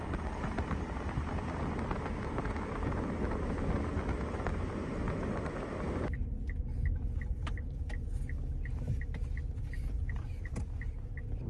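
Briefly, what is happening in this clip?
Car cabin noise on the move.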